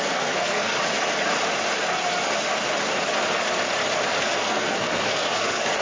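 Ford Model T's four-cylinder engine running steadily as the car drives along the road, mixed with a steady rushing noise of travel.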